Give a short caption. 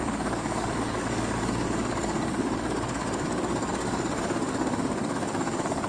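Mil Mi-8-family twin-turbine heavy-lift helicopter hovering low overhead, its main rotor and turbines running loud and steady while it holds an underslung load.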